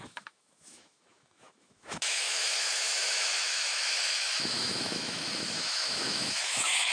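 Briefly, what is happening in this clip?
Laifen Swift high-speed brushless hair dryer blowing on hair held on a round brush: a steady rushing hiss that cuts off and comes back abruptly several times, with quieter stretches of scattered small clicks in between.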